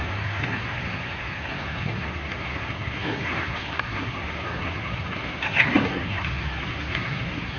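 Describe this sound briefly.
Red chili balado sauce sizzling in a wok around fried eggs, a steady frying hiss. A metal slotted spatula scrapes and clinks against the pan now and then as the sauce is spooned over.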